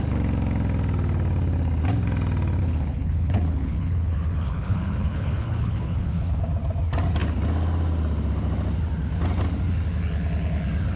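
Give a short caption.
Harley-Davidson Street Bob 114's Milwaukee-Eight 114 V-twin running under way.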